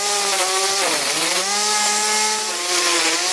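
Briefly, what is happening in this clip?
Angle grinder converted into a grass trimmer, its motor running with a high whine whose pitch sags and recovers again and again as the cutter loads up in the grass.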